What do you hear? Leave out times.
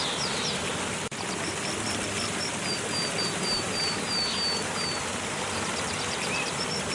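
A steady hiss of running water with small birds calling over it: quick high chirps and short trills of rapid notes, repeated throughout.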